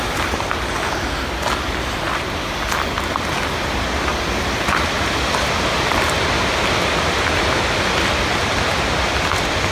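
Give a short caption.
A hiker's footsteps on a soft dirt forest trail: scattered light steps over a steady background hiss.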